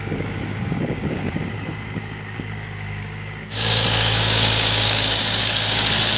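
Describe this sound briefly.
Mahindra 575 DI tractor's four-cylinder diesel engine running steadily while it pulls a seed drill through tilled soil.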